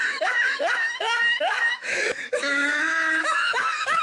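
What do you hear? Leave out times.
Loud, hearty laughter.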